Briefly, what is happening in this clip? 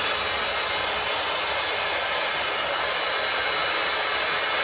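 BaByliss rotating hot air brush running, a steady rush of air from its fan that holds level without any change.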